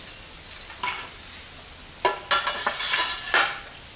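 Steel legs of an abba Sky Lift motorcycle lift clanking and scraping against the upright's base as they are fitted into its sockets: a few metallic knocks, bunched toward the end, with the sharpest clank about three and a half seconds in.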